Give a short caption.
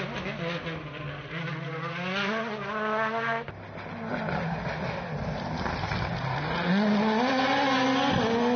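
World Rally Car 1.6-litre turbocharged four-cylinder engines at full stage pace as cars pass, the note sweeping up and down with revs. The first car gives a run of sharp cracks and pops as it comes off the throttle.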